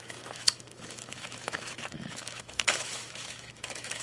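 Zip-top plastic bag and foil candy wrapper crinkling on and off as they are handled, with a few sharper crackles, the clearest about a second in and again near the end.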